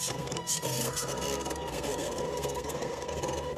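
Small stepper motors of a plotter built from old CD drives whining and buzzing as they drive the pen carriage in quick stop-start moves, with the pen scratching over the paper.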